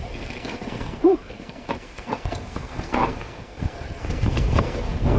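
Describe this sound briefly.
Mountain bike riding down a trail.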